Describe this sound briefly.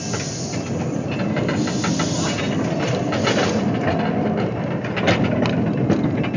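A small train rolling slowly along the track, heard from aboard: a steady rumble with scattered clicks and knocks of the wheels over the rail joints.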